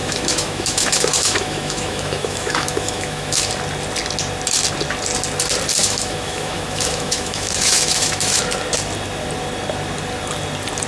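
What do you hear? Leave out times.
Close-miked chewing and mouth sounds of a man eating jollof rice and fried fish by hand, with scattered crunches and wet smacks.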